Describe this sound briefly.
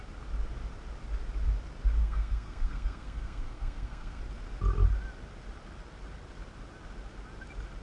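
Low rumble on a helmet-mounted camera's microphone as a rider handles a motorcycle tail bag and a pocket camera.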